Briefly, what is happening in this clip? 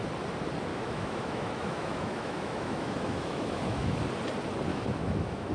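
Ocean surf washing in over the shallows, a steady noise of breaking waves, with wind buffeting the microphone.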